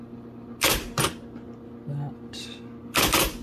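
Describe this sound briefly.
1980 IBM Selectric III electric typewriter typing a few characters in small groups of sharp clacks as its type ball strikes the cardstock, over the steady hum of its running motor.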